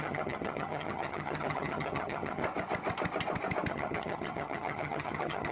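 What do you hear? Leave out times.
Small stationary engine running steadily with a fast, even beat, turning a flat-belt pulley and line shaft that drives a fodder chaff cutter.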